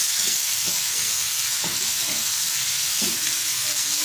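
Cut green beans sizzling in a frying pan with a steady hiss, while a wooden spatula stirs and scrapes them in irregular strokes.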